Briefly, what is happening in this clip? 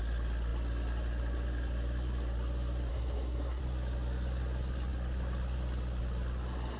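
Six-cylinder petrol engine of a loaded ZIL-164 dump truck running steadily under load as the truck drives, with small changes in engine note here and there.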